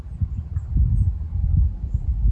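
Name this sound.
golf club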